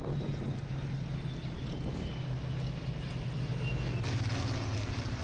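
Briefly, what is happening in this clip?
Spitfire fighters' V12 piston aero engines droning as they fly past, a steady low drone with a faint high whine that falls slowly in pitch.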